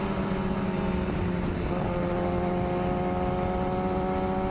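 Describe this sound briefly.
Kawasaki ZX-6R sport bike's inline-four engine running hard with no pause.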